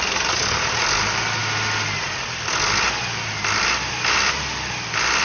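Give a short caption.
A diesel tractor engine sound running at a steady, rhythmic chug, with engine noise continuing throughout and repeating at short, even intervals.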